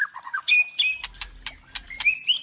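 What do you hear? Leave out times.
White-rumped shama singing and calling in quick, varied phrases of whistles mixed with sharp clicking notes.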